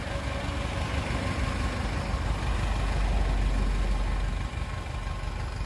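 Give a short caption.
Komatsu D20P crawler bulldozer's diesel engine running steadily while the dozer pushes and grades soil.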